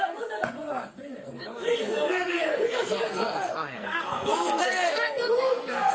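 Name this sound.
crowd chatter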